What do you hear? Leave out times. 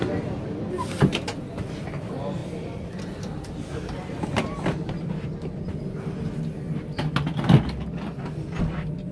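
A standing Thalys high-speed train on the platform, its equipment giving a steady hum with high whines.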